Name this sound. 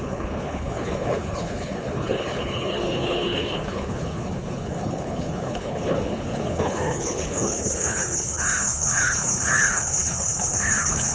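crow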